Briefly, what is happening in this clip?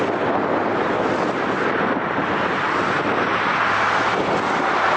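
Jet airliner engines running, heard as a steady rushing noise that swells and eases a little as the aircraft move.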